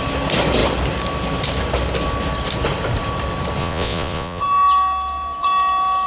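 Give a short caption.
Stadler GTW 2/6 metre-gauge diesel railcar running loud at the platform, its engine rising in pitch, with many sharp clicks of wheels over rail joints.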